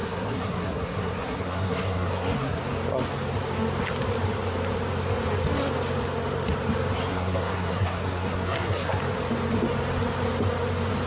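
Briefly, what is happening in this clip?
Honeybees buzzing in a steady hum around an opened wooden hive. A few sharp clicks come from the hive tool against the wooden frames and boxes.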